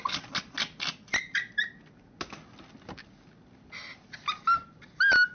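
A boy laughing hard: a quick run of breathy laugh pulses at the start, then high-pitched squeaky squeals, the loudest one near the end rising sharply in pitch.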